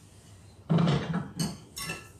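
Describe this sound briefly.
Metal spoon tapping and clinking against dough, countertop and bowl while flour-and-water paste is scooped and dabbed along the dough's edges.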